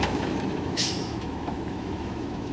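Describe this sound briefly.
Automated garbage trucks' diesel engines running while their hydraulic arms lift, tip and set down wheeled trash carts. The engine runs steadily, with repeated sharp clunks and bangs from the carts and arms.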